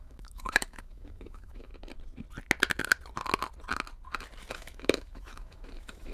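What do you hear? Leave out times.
Dry clay crunching and being chewed right at a clip-on microphone.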